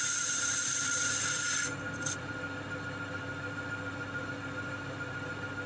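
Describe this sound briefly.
Metal lathe running steadily while the cutting tool bores out a Holset H1C turbo compressor plate to take an HX40 86 mm compressor wheel. Three cutting passes sound as loud, hissy scraping over the lathe's hum.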